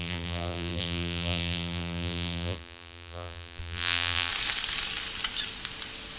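Chopped onions sizzling in a frying pan, with a spoon scraping and stirring. About four seconds in, a ladle of hot tadka (fat and cumin seeds) is poured in and the sizzle jumps to a loud hiss.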